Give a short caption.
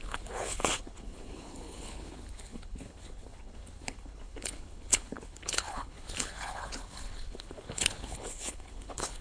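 Eating sounds: repeated crunchy bites and chewing of a fried, breaded food filled with stretchy cheese, with irregular crackles as the crust breaks.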